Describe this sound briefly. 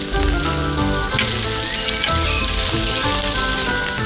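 Peeled boiled eggs frying in hot oil in a miniature steel kadai.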